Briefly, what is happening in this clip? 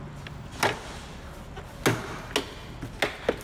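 Hard plastic torque wrench cases knocking and clacking as they are handled and set down in a toolbox drawer: a string of about seven sharp knocks.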